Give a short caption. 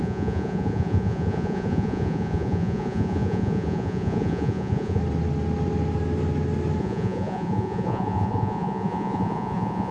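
Cabin noise inside a Boeing 787-8 Dreamliner on approach: a steady rumble of engines and airflow.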